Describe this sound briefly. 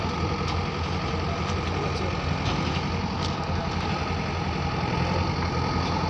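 Diesel engine of heavy machinery idling steadily, a low even drone.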